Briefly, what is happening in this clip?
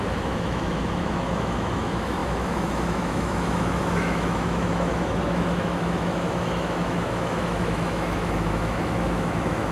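Steady city traffic noise.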